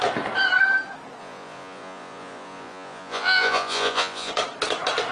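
Cat coin-bank toy going off: a short meow with rapid clicking from its lid mechanism about half a second in, then a longer run of sharp clicks and meowing tones from about three seconds in.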